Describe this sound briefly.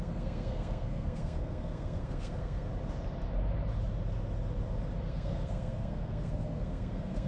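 Scania P410 truck's diesel engine heard from inside the cab while driving.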